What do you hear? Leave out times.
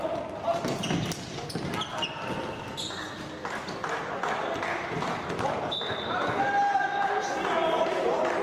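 Floorball game sounds echoing in a large sports hall: frequent sharp knocks of sticks on the plastic ball and on the boards, under players' shouts and calls.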